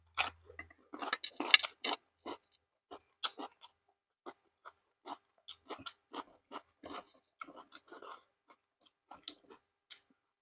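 Close-up chewing and eating sounds: irregular wet smacks, clicks and crunches from a person's mouth, a few a second, busiest and loudest about one to two seconds in.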